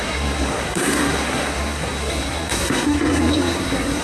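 Badminton rackets striking the shuttlecock in a doubles rally: a few sharp cracks, the loudest about half a second in, others near the middle and near the end, echoing in a large hall.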